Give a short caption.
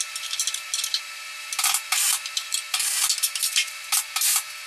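Steel bars and angle irons clinking and scraping as they are handled and set against a steel frame: irregular short metallic clicks and rattles over a steady hum.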